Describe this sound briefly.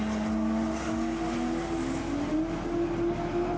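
Drag-racing car engines at full throttle in a run of short clips, the pitch climbing and dropping back with each gear change. In one longer stretch the engine holds steady high revs.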